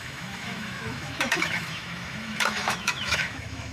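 Metal spatula clinking and scraping against a steel wok of stir-fried vegetables, in two short bursts of sharp clicks, the first about a second in and the second about two and a half seconds in.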